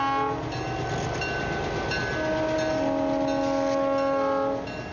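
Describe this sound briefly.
Diesel switcher locomotive's multi-note air horn sounding several blasts.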